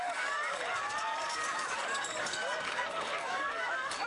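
Many voices at once, the sitcom's studio audience laughing and calling out together, with overlapping high exclamations throughout.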